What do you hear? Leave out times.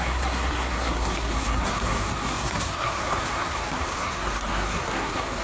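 Hoofbeats of ridden horses on a dirt farm track, an irregular run of sharp clicks.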